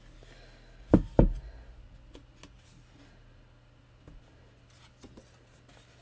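Two dull knocks a third of a second apart as a handheld paper punch is set down on the work board, followed by faint clicks and rustles of paper being handled.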